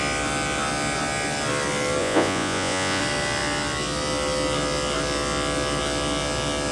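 Corded electric dog-grooming clippers running with a steady hum while clipping a Schnauzer's wiry coat around the head and neck, with one brief blip about two and a half seconds in.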